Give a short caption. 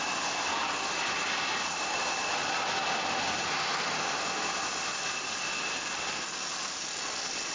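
Pressure-washer jet spraying a Royal Enfield Himalayan motorcycle, a loud steady hiss of high-pressure water striking the wheel and engine.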